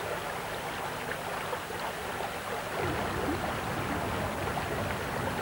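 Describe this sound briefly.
Steady outdoor background noise of flowing river water and wind.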